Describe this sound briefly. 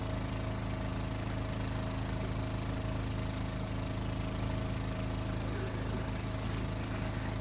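Van-mounted drain jetter's engine and high-pressure pump running steadily at a constant pitch while the jetting hose clears a blocked gully drain.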